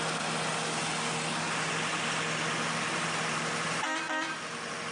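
1988 Trackmobile 95TM railcar mover's Detroit Diesel engine running steadily, and about four seconds in its horn gives two short toots.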